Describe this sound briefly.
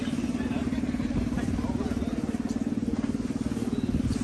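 A scooter engine idling steadily, a fast even putter that holds at one pitch, under faint chatter.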